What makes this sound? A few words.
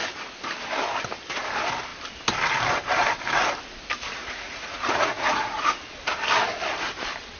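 concrete float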